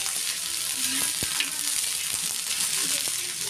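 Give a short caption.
Cut green bean pods sizzling on a flat black griddle (tava) while a spatula stirs and scrapes them, with scattered clicks of the spatula on the pan.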